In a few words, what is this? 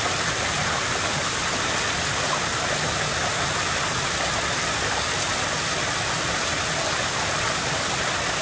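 engine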